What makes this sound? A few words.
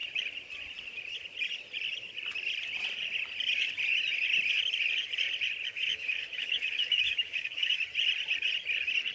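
birds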